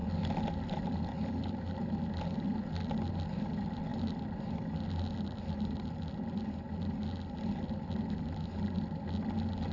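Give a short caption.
Steady wind rumble buffeting an action camera's microphone at speed on a downhill road, with the hiss of tyres on asphalt.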